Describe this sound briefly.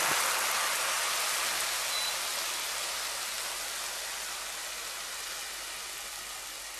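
Leftover marinade sizzling in a hot frying pan.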